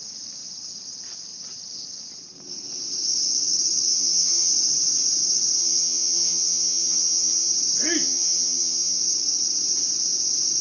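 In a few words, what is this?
cicadas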